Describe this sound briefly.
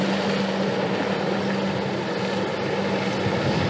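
Engine of a barge passing on the river: a steady drone with a constant low hum.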